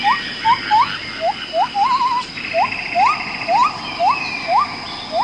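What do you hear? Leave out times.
Several birds calling from the trees: a mix of chirps and whistles.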